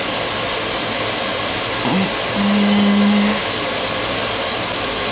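A man hums a single steady "mmm" of about a second while tasting homemade ice cream, starting roughly two seconds in after a brief rising sound. Under it runs a steady background hiss.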